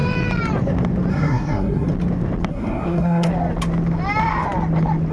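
Cabin noise inside a four-engined Airbus A340-300 rolling along the runway just after landing: a loud, steady low rumble of the wheels and airframe with a steady engine hum. Brief high-pitched voice calls, like a small child's, sound over it about every second or two.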